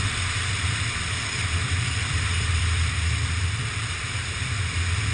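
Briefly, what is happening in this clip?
A car driving at road speed, heard through a camera mounted on the outside of the car: wind buffeting the microphone in a steady low rumble, with road and engine noise under it.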